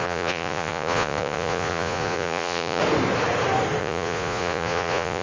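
Radio-controlled touring cars racing on a carpet track in a sports hall: a steady noise of motors and tyres with a faint high whine rising in pitch before the middle and a short, sudden louder burst about two and a half seconds in.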